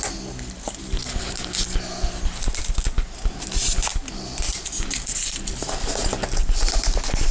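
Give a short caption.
A box cutter slicing the packing tape along the top of a cardboard box, with tape tearing and cardboard scraping and rustling.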